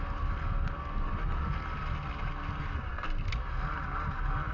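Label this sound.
snowmobile engine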